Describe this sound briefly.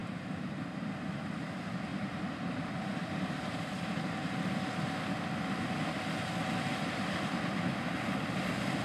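Gleaner S77 class 7 combine harvesting corn, its engine and threshing machinery running steadily and growing louder as it approaches.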